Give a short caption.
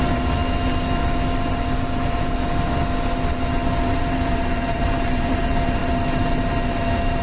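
Steady drone of an aircraft's engine and rotor heard from inside the cabin.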